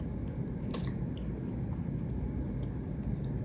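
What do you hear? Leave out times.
A person chewing food close to the microphone, with a few faint scattered mouth clicks over a steady low hum.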